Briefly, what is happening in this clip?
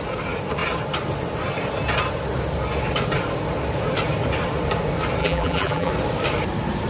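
Metal utensil clinking and knocking against a large cooking pot in irregular sharp strikes, over a steady din of street and kitchen noise.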